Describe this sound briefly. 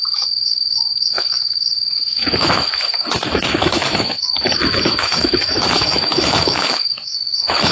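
Two junglefowl cocks fighting, a decoy rooster against a wild one.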